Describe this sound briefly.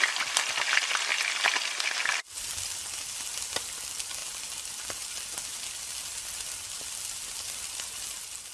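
Food frying in hot oil in a wok, a dense crackling sizzle.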